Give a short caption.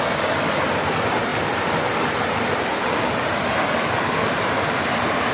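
Waterfall plunging into a pool, a steady rush of falling water.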